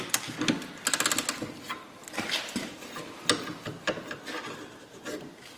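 Socket wrench and extension working a seized rear suspension nut: one sharp metal knock at the start, a quick run of clicks about a second in, then scattered knocks and clicks while the nut will not come off.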